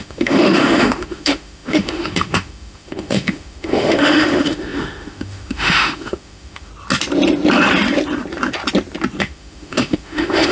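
Small die-cast metal toy cars being turned around and pushed across a wooden tabletop: their little wheels rolling and scraping in about four short stretches, with sharp clicks and taps of the cars against the wood in between.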